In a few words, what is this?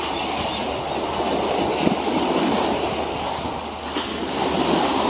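waves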